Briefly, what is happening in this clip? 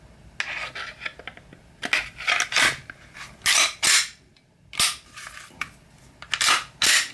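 Metal clicks and clacks of a Glock 21 pistol being put back together, with light handling noise in between.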